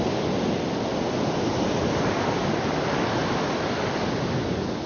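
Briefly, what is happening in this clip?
Sea surf breaking on a sandy beach.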